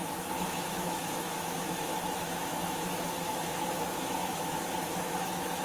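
Whirlpool front-loading washing machine running an empty test cycle in diagnostic mode: a steady rush of water with a low mechanical hum, unchanging throughout.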